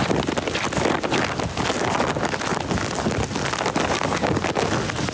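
Rain falling steadily on a wet pavement, with wind buffeting the microphone in loud, uneven gusts.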